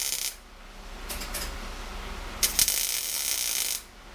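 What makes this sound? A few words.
welder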